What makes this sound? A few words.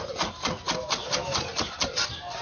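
frying onions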